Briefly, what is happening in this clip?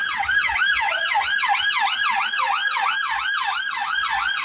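A British police car's siren.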